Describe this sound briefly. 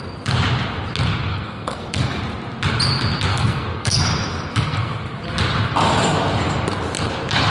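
Basketball bouncing repeatedly on a hardwood gym floor during a pickup game, with short high sneaker squeaks scattered throughout.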